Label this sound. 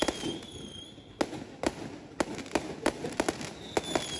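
fireworks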